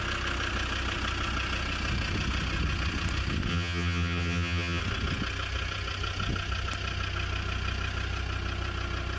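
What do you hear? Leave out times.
Land Rover Defender Td5 five-cylinder turbodiesel driving past.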